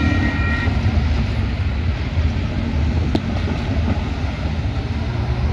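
Level crossing warning bells ringing, cutting off about half a second in as the barrier arms lift. After that comes a steady low rumble of cars and vans driving over the crossing, with a single sharp click about three seconds in.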